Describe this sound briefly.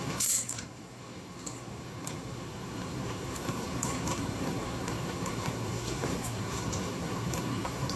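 Small metallic clicks and ticks of a small screwdriver and fingers working at the rewind knob screws of a Kodak Retina II camera.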